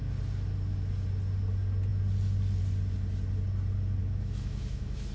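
Steady low rumble, swelling slightly in the middle, with faint hiss twice toward the middle and end.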